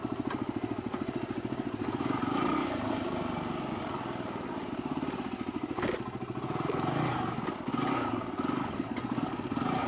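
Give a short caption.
Yamaha WR250R dual-sport's single-cylinder four-stroke engine running at low throttle, heard from on board, with a few short bursts of revs and a couple of sharp knocks as the bike climbs over rocks and roots.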